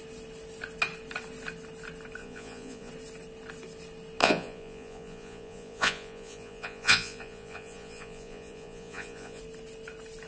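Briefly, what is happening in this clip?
Wooden rolling pin rolling out roti dough on a floured countertop, with irregular light knocks and clicks as the pin and hands meet the counter.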